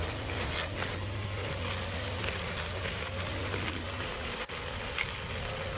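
Backpack brush cutter's small engine running steadily under load as it cuts tall grass and weeds, a continuous hum whose pitch wavers slightly.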